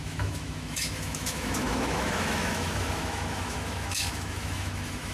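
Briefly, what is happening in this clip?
Sparse sharp clicks and taps of thin metal emblem badges being bent and handled by hand, about five in all.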